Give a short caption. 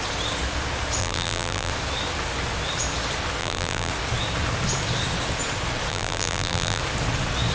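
Steady rain falling, an even hiss of drops.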